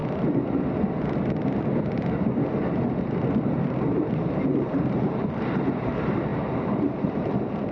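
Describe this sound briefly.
Electric commuter train running at speed, heard from inside the carriage: a steady rumble of wheels on rail with scattered clicks.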